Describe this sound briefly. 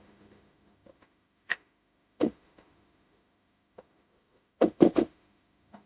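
Scattered sharp clicks, singly and in quick clusters of two or three, typical of a computer mouse being clicked, over a faint steady low electrical hum.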